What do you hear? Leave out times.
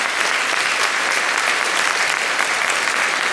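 A large audience applauding steadily and at length.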